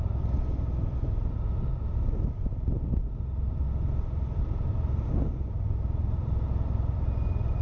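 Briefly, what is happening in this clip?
Motorcycle engine running at low speed as the bike rolls slowly along, heard from the rider's own bike-mounted camera.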